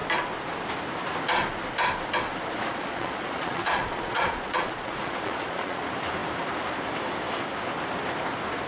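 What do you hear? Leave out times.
Steady hiss of rain on the shop roof.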